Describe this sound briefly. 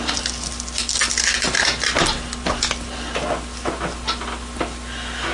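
Pliers working at the molded plastic covering of a power cord's powdered-iron choke: irregular clicks, snaps and short crunches of plastic and metal handling.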